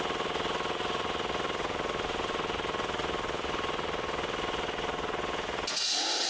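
Small engine of a munitions lift truck running steadily as it drives along, with a fast, even chugging. About six seconds in it breaks off into a different sound with a short rising whistle.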